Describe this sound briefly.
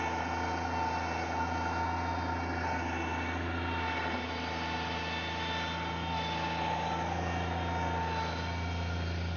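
Bobcat MT85 mini track loader's diesel engine running steadily at a constant speed, with a steady high whine over it, while the machine is stuck on a steep, wet bank.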